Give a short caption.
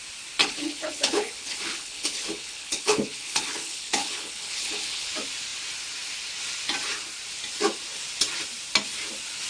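Metal spatula stirring and scraping chopped tomatoes frying in oil in a metal pot over a wood fire: irregular clinks and scrapes of the spatula against the pot over a steady sizzle.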